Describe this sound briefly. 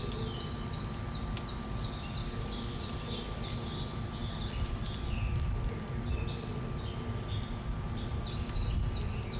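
Doves cooing, a low arched coo repeated again and again, while small birds chirp in quick runs of high notes. A steady low rumble runs underneath.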